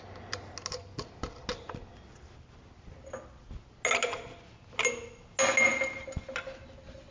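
Metal parts clinking while the pulleys and V-belt on a tool and cutter grinder's drive are handled: a few faint ticks, then three louder sharp clinks in the second half, the last one ringing for about a second.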